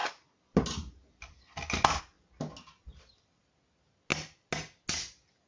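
Short, sharp clicks and knocks of a 3D-printed plastic prop pistol being handled and taken apart with a small screwdriver, about a dozen separate sounds with gaps between them, the loudest near the middle.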